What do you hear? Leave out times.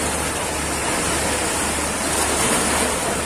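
Small lake waves lapping and splashing in shallow water, a steady wash of water noise, with a low pulsing throb underneath.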